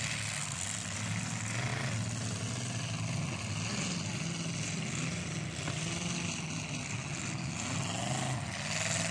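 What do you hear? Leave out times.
Several demolition derby cars' engines running and revving together, loud and continuous, their pitch rising and falling as the cars drive around the arena.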